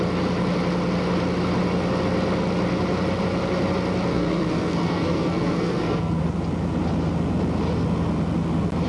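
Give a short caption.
Military vehicle engine droning steadily while driving, with road and wind noise over it.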